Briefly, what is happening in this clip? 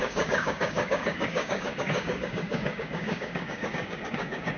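LB&SCR A1X 'Terrier' 0-6-0 tank engine W11 Newport pulling away with a train.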